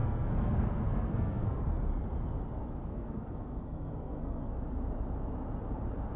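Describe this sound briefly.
Car driving along a town street.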